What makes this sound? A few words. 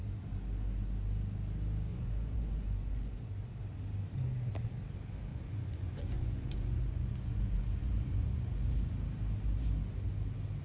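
rumble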